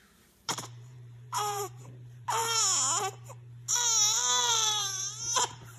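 Young baby crying in a series of short wails, the longest about four seconds in, over a steady low hum.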